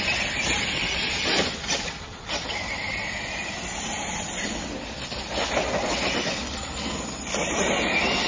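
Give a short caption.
Kyosho Mad Force VE electric RC monster truck's brushless motor whining in two long spurts, the pitch rising and falling as it drives up the leaf-covered dirt hill, with tyre noise.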